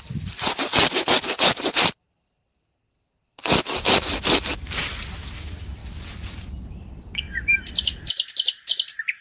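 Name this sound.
birds, engine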